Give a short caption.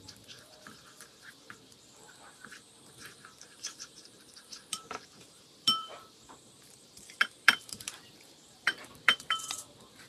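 A wooden spoon clinking and tapping against a glass mixing bowl.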